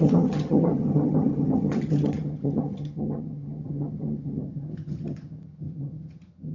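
Fetal heartbeat heard through an ultrasound machine's Doppler audio: a rhythmic pulse at about two to three beats a second, growing fainter.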